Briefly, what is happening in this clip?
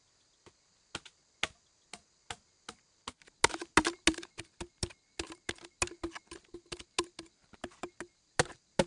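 Machete chopping into a green bamboo pole.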